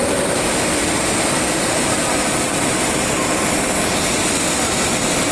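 River water rushing over rocky rapids and a small waterfall, a steady even hiss.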